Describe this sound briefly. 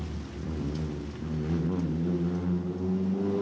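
Suzuki Swift GTi MK1 rally car's 1.3-litre twin-cam four-cylinder engine revving hard under acceleration, its pitch climbing and dropping again and again as it shifts and lifts between corners.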